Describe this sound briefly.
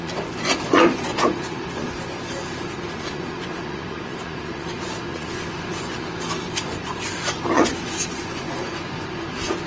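Foam tape being handled, peeled and pressed into a painted heater-core housing: soft rubbing with many small ticks.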